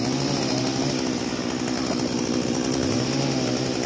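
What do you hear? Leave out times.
Stihl petrol chainsaw revved in short bursts of quick throttle blips, the engine pitch climbing and dropping several times in each burst.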